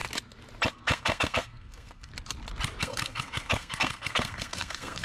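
Airsoft guns firing in short rapid bursts of sharp cracks, a few quick groups at first and then a denser, more continuous run of shots.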